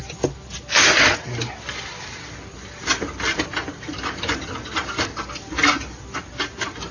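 Sharp knocks and clunks of the transmission being worked loose from the engine under the vehicle. A loud cluster of two or three knocks comes about a second in, followed by scattered light clicks and knocks.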